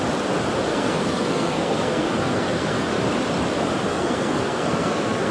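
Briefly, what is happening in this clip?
Steady rush of a river running over rocky rapids, with rain falling on the water.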